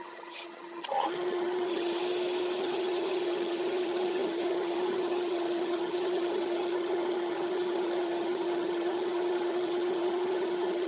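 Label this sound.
wood lathe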